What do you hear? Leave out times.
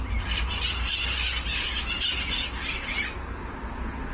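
A flock of mitred parrots squawking: rapid, harsh, repeated calls in long bouts with short lulls between them, over a steady low rumble.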